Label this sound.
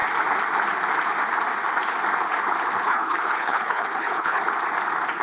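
audience applause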